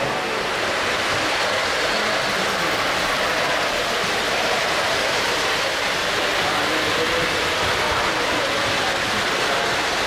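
Steady, even din of a crowded hall, with many overlapping voices blended with O-gauge three-rail model trains running on their track. No single voice stands out.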